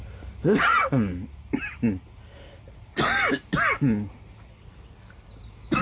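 A man coughing in loud, short bouts, with a longer pause before a last cough near the end. The coughing is the choking reaction to a hit just taken from a cannabis vape cartridge.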